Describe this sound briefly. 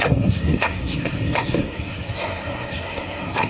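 Heavy cleaver chopping raw chicken pieces on a wooden chopping block.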